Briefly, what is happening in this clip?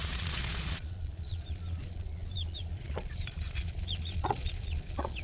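Pork ribs sizzling over heat, a steady hiss.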